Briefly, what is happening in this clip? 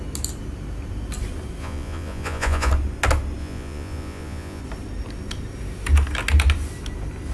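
Typing on a computer keyboard: keystrokes in irregular clusters with short pauses as a line of code is entered. A low steady hum runs underneath.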